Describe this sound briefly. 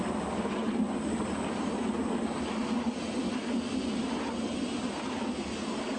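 LZ-1500L open dual-shaft mixer running: the high-speed dispersers and anchor agitator churn and splash a clear liquid in the stainless steel vessel, beating it into froth.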